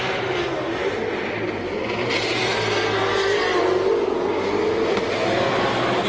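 Two drift cars, a Nissan Silvia and a homebuilt car, sliding in tandem. Their engines are held at high revs with wavering pitch, over the steady hiss and squeal of spinning tyres.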